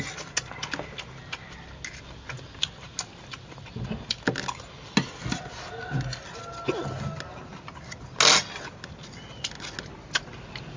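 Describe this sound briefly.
Spoons clinking and scraping against plates as people eat, in irregular sharp clicks scattered throughout, over a steady low hum.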